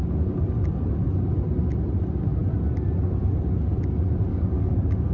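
Road noise inside a car's cabin at highway speed: a loud, steady low rumble of tyres and engine, with faint ticks about once a second.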